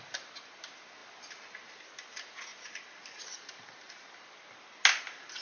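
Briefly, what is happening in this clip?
Light, irregular clicks and taps of small tools and parts being handled on a workbench.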